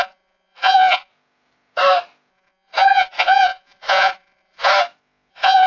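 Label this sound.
goose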